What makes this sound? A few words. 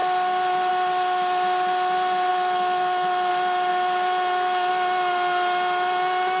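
commentator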